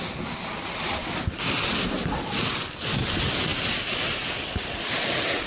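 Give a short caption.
Thin plastic bags crinkling and rustling as they are handled and pulled over the proofing baskets.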